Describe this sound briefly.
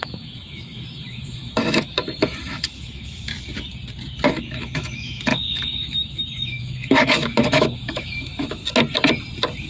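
Irregular plastic clicks, taps and scrapes as a plastic pry tool works a 2004 Dodge Durango's tail light assembly loose from the body, over a low steady hum.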